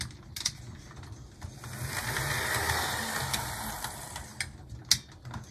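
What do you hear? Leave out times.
HO-scale Kato/Stewart F3B model diesel unit running along its track under its own motor, with no sound decoder fitted. Its motor and wheels give a whirring hiss that grows and fades as it travels back and forth, with a few sharp ticks from the wheels on the rail joints. Rain is falling in the background.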